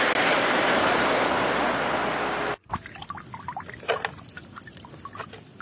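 A real tanker truck driving on a road, heard as an even rushing of road and engine noise that cuts off abruptly about two and a half seconds in. After that come only a few faint clicks and rustles of a plastic toy truck being handled.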